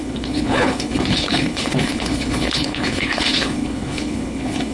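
Sheet of origami paper being folded and creased by hand: faint, scattered rustles and crinkles.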